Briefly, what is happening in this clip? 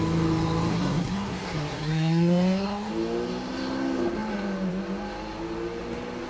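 Lamborghini Aventador's V12 engine, Hamann-tuned, running at low revs as the car pulls away at walking pace, the pitch bobbing with light throttle.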